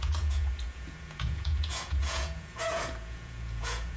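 Typing on a computer keyboard: a run of irregular keystroke clicks with short pauses between them.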